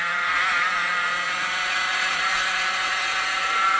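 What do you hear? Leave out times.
A 100cc two-stroke kart engine heard onboard at racing speed, its pitch climbing steadily under full throttle down the straights.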